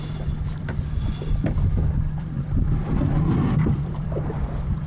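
Wind buffeting the microphone and water sloshing around a boat, over a steady low hum.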